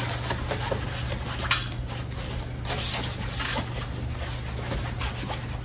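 Blackout fabric window shade being rolled up by hand: a quiet rubbing and rustling of the cloth, with a few faint brushes, over a steady low room hum.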